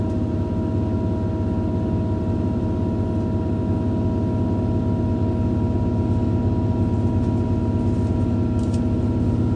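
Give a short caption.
Inside a regional passenger train under way: a steady low rumble of running noise.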